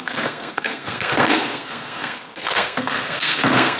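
Knife cutting the packing tape on a cardboard shipping box, then the cardboard flaps being pulled open: several short scraping, rustling bursts, the loudest near the end.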